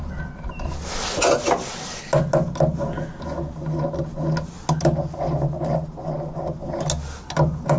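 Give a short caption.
Metal parts of a lathe chuck assembly being handled: scattered clinks, knocks and scraping.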